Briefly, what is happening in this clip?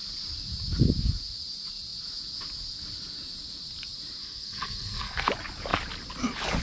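Water sloshing with low hollow knocks against a kayak hull, under a steady high buzz of insects.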